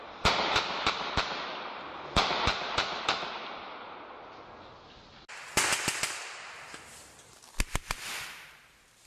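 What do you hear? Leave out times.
Bren light machine gun converted to fire on gas, shooting repeated bursts of automatic fire: rapid strings of sharp bangs, some short and some longer.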